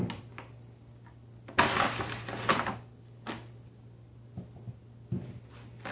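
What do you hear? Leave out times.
Kittens pawing and pouncing on a cat-litter bag.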